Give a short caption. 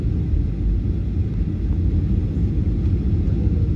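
Cabin noise inside a Boeing 737-800 on descent, heard from a window seat over the wing: a steady, low, even rumble of the CFM56 engines and rushing air.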